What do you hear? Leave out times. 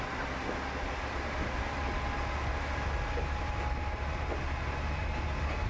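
Diesel railcar departing a station: its engine runs steadily.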